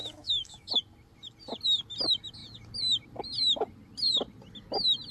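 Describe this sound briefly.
A brood of chicks peeping without pause in short, high, falling chirps, while a mother hen clucks over and over among them.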